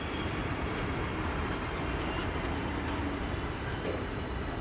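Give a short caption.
A pair of coupled SBB electric locomotives running past, wheels rumbling over the rails.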